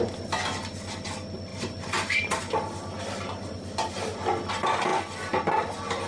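Metal non-stick loaf tin clattering and scraping on the countertop as it is tilted and oil is rubbed around inside it by hand, with a few sharper knocks in the second half.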